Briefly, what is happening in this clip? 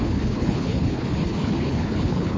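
Steady rushing of a waterfall and its river, an even noise without breaks.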